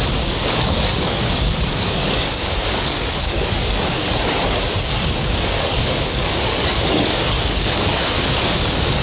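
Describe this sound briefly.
Steady rush of sea surf washing against rocks.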